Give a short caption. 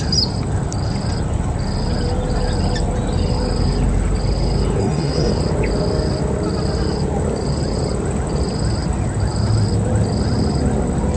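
Insects chirping in the undergrowth.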